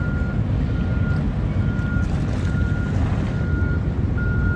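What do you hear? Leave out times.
Wind buffeting a camcorder microphone, a steady low rumble.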